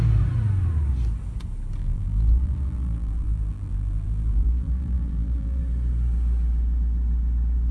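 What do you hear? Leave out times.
A 1994 Ford Thunderbird's 4.6-litre V8 idling just after being started, heard from inside the cabin.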